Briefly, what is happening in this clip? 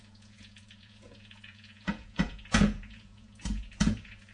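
Kitchenware clattering at the counter.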